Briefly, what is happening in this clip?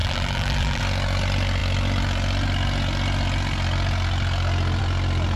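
Tractor diesel engine of a New Holland 3630 running steadily under load while pulling a disc harrow through ploughed soil.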